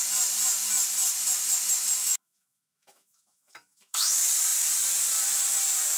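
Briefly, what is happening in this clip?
Angle grinder with a sanding disc on a backing pad running and sanding the live edge of an ash slab: a steady high whine with a rubbing hiss that pulses in loudness as the disc is worked along the wood.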